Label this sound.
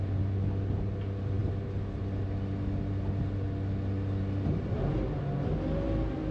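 ferry engine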